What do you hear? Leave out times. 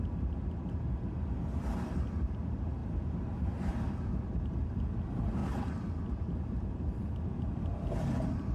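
Car road noise heard inside the cabin: a steady low rumble of engine and tyres.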